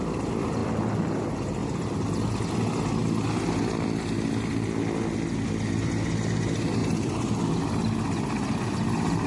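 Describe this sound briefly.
Mil Mi-171 helicopter's twin turboshaft engines and main rotor running loud and steady as it comes in over the landing zone and settles onto the ground, with a steady stack of low rotor tones under a dense roar.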